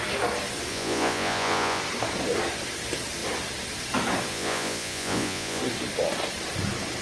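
Steam hissing steadily from two hot irons resting on a damp towel on the carpet, with faint, short, scattered sounds over it.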